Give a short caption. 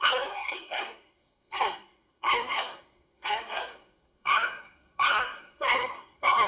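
Giant panda barking.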